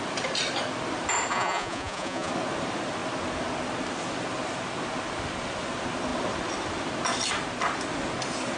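Glass bowls and utensils clinking against each other and the marble counter, a few short knocks about half a second in, a ringing clink around one and a half seconds in and more near the end, over a steady background hiss.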